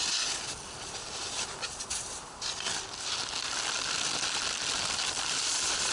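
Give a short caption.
Fiskars snow shovel scraping and scooping packed snow in repeated short strokes.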